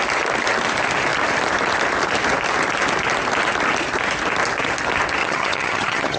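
Audience applauding, many hands clapping, the clapping thinning a little near the end.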